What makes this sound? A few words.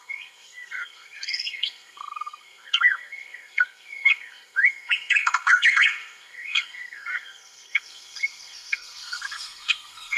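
birds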